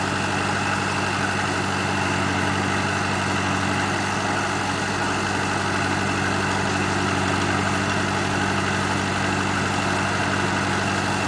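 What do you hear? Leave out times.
Ebro 460 tractor's Perkins four-cylinder diesel engine running steadily while it powers the hydraulic crane, its note shifting slightly a couple of times as the crane is worked.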